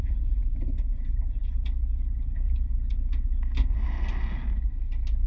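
Steady low rumble aboard an aluminium fishing boat on the ocean, with scattered light clicks and a brief hissing rush about four seconds in.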